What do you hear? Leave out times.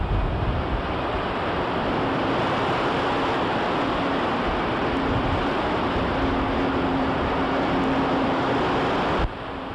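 Loud steady rush of wind and churning sea water alongside a ship under way, with a faint steady hum underneath.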